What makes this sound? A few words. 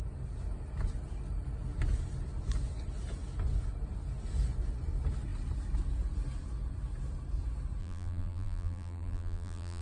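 car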